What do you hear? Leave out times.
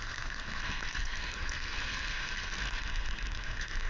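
Skis or snowboard edges hissing and scraping over packed, groomed snow during a fast downhill run, with wind rumbling on the moving camera's microphone.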